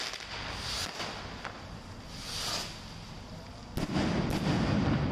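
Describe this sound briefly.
Fireworks going off near a large bonfire: several short hissing whooshes and a few sharp cracks.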